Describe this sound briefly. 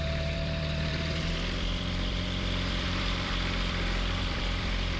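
Kitfox light aircraft's engine and propeller running as it rolls down the runway, with rushing air over the wing.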